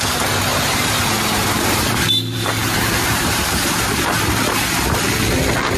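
Motorcycle engine running steadily while riding along a street, with wind and road noise on the microphone.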